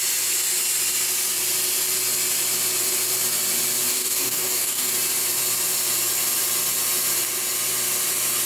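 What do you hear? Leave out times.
Mori Seiki SH-503 horizontal machining center's spindle running free with a tool in it, no cutting.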